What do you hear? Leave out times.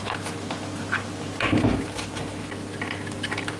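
Small clicks and ticks of hand assembly work.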